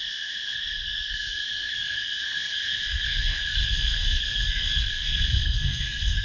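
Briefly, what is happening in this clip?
Insects droning steadily at a high pitch.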